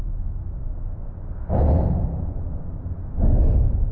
The Normandie bridge, recorded inside the bridge. This is an extreme environment, with an exacerbated violence. A lot of trucks are driving fast, doing huge impacts on the bridge structure. This bridge is very big and an interesting place to record.
France, 21 July 2016, 09:00